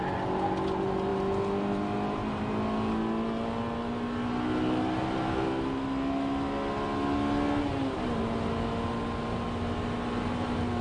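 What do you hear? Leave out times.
Honda S2000's four-cylinder VTEC engine, heard from inside the cabin, running at high revs under hard driving on track.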